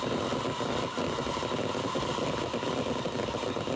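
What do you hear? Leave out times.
Fireworks display: a barrage of rockets firing in quick succession.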